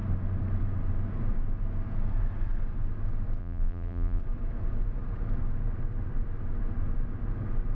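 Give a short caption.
A car driving, its road and engine noise a loud steady low rumble.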